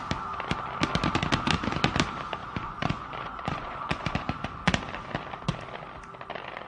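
Fireworks going off: a dense, rapid run of sharp cracks and pops over a continuous crackling hiss. The cracks thin out and the sound fades away near the end.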